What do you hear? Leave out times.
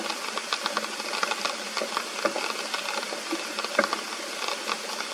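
Rain falling on forest leaves: a faint steady hiss full of small irregular drop ticks.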